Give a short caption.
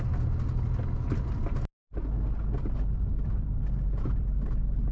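Semi-trailer truck's engine running steadily under load, with frequent rattles and knocks as the truck jolts over a rough dirt track.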